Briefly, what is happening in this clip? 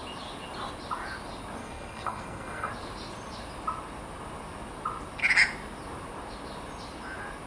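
Forest birds calling: a scatter of short chirps throughout.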